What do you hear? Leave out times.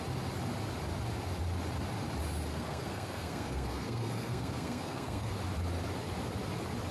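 Steady rush of river water spilling over a low weir, with irregular low rumbles underneath.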